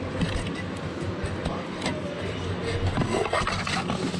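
Kitchen handling noise: a low steady hum with a few scattered knocks, and a quick run of knocks and clinks about three seconds in.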